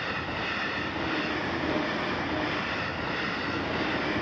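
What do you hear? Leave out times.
Japanese level-crossing warning bell ringing steadily.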